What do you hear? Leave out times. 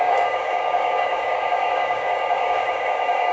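MTH Premier O-gauge Southern Pacific F-3 model diesel locomotive running, its Proto-Sound 2.0 diesel engine sound playing steadily from the onboard speaker.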